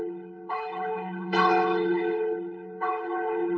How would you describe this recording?
St-Victor de Buthon (Eure-et-Loir), Église St-Victor et St-Gilles, volée cloche 1, Prise de son : JF CAVRO